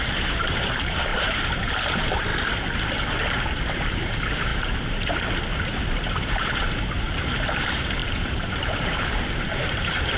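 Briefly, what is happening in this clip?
People wading and splashing through a shallow, rocky creek.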